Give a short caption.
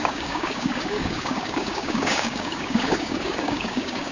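Water trickling in a small channel beside a footpath, with scattered footsteps on dirt and dry leaves.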